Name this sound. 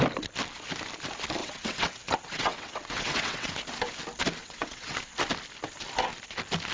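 crackling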